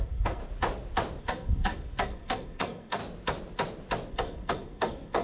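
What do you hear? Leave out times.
Hammer blows on the wooden roof framing during roof work.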